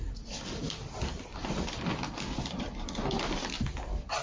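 Paper packing rustling and crinkling as hands rummage through a cardboard delivery box, a quick run of small irregular crackles.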